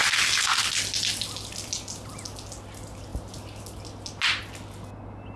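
Water splashing, then thinning to scattered drips, with one sharp drip about four and a half seconds in before the sound cuts off.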